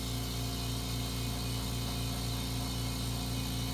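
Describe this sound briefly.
Husky 4.6-gallon Silent Flow (4610A) 1 HP air compressor running steadily, a constant motor-and-pump hum that reads about 83 dB on a sound meter.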